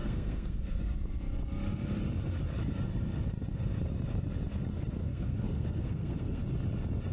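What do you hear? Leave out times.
Suzuki DL650 V-Strom's 645 cc V-twin engine running under way, its pitch rising and falling several times as the bike accelerates and eases off.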